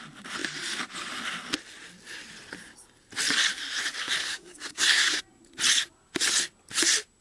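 Hands gripping and twisting a fisheye lens attachment onto a camcorder's lens, right against its built-in microphone: rubbing and scraping handling noise. In the second half it becomes a run of short, loud scraping strokes about two a second.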